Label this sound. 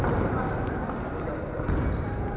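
volleyball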